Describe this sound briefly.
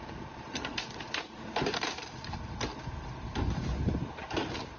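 Rear-loader garbage truck engine idling while carts and debris bang and clatter into the hopper in many sharp knocks.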